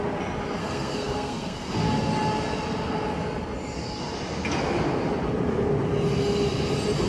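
Steady mechanical noise with a faint, wavering squealing whine through it.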